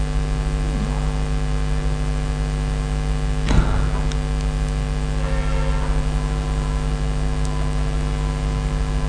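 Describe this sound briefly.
Steady electrical mains hum with several overtones and no speech.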